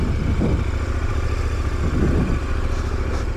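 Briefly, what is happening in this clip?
Adventure motorcycle engine running steadily at low speed while riding a rough dirt track, with about five short thumps.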